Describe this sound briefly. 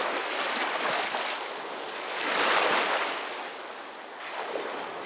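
Small waves breaking at the shoreline and washing up over a sand beach.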